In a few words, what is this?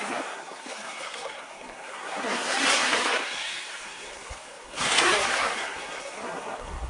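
waves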